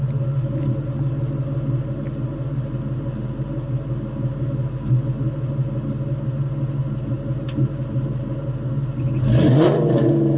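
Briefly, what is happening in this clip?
1999 Ford Mustang GT's 4.6-litre V8 idling through Kooks long-tube headers, a Bassani off-road X-pipe and Magnaflow mufflers: a steady, deep exhaust note.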